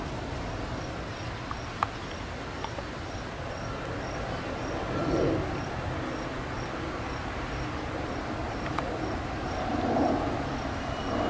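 Steady low outdoor rumble that swells about four and a half seconds in and again near the end, with a faint high chirp repeating at even spacing.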